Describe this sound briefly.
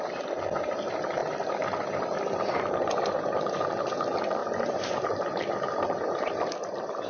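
Chickpeas boiling hard in a clay handi, a steady bubbling with scattered crackles, as melted ghee is poured into the pot.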